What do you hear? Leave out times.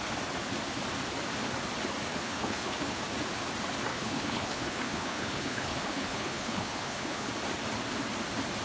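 Forest stream rushing steadily over rocks.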